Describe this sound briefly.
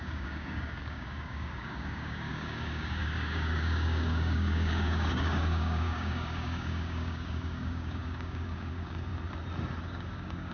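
Motor vehicles passing on a road.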